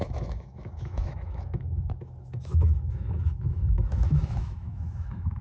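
Scattered knocks and handling noise over a low rumble, with one louder thump about two and a half seconds in.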